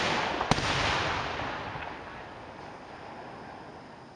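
Aerial fireworks shells bursting: two sharp bangs near the start, about two-thirds of a second apart, followed by a rushing tail of noise that fades away over the next few seconds.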